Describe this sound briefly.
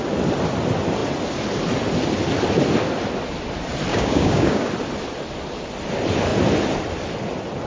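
Ocean surf breaking on a sandy beach, fading in from near silence and building.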